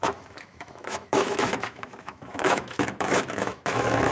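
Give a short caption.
Hammer striking a gasket scraper to chip Dynamat, a foil-backed tar sound deadener frozen brittle with dry ice, off a car's steel floor pan: clusters of sharp knocks and cracks.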